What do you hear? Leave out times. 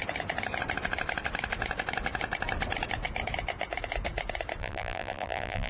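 White storks clattering their bills.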